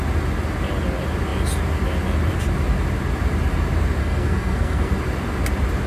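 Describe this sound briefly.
Cabin noise of an Infiniti Q50 Red Sport cruising on a snow-covered highway: a steady low drone of tyres and engine, with occasional faint ticks.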